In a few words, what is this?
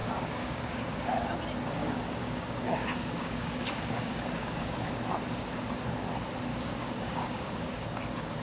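dog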